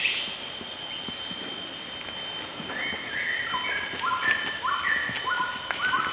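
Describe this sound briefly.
Tropical forest ambience: a steady high insect drone.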